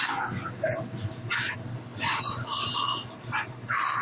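Pug puppy yapping at a toy in several short, separate barks.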